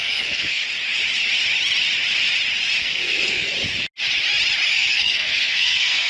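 Dense, unbroken din of a seabird colony, thousands of birds calling at once in a high-pitched chattering wash with no single call standing out. It cuts out for an instant just past three and a half seconds in.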